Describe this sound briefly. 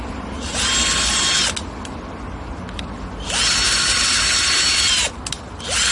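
SHAWTY 20V cordless drill motor run without load in four short bursts.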